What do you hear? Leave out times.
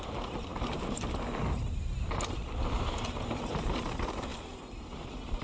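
Mountain bike riding fast down a dirt trail: wind rushing over the camera microphone and knobby tyres rolling on dirt, with the bike rattling. The steady rushing noise dips briefly several times.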